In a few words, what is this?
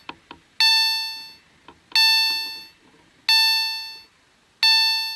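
crossing bell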